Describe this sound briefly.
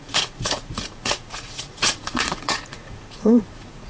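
A deck of oracle cards being shuffled by hand.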